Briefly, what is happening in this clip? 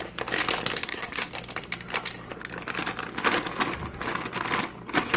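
Plastic bag of shredded mozzarella crinkling as it is handled and shaken over the dish.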